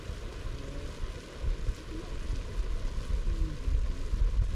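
Gusts of wind rumbling on the microphone, strongest in the second half, over a steady hiss of meat simmering in its juices in a metal pot over a wood fire.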